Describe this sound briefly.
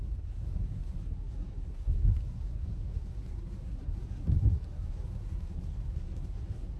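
Steady low road and tyre rumble inside a Tesla's cabin on a rain-soaked highway.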